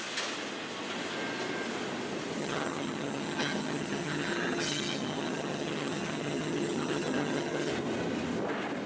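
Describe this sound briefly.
Double-stack intermodal well cars of a long freight train rolling past close by: a steady loud rumble with wheels clicking over the rail joints and brief high squeals now and then.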